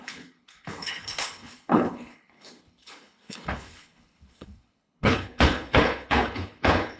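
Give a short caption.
Hammer knocking flooring planks into place on the floor. Scattered knocks come first.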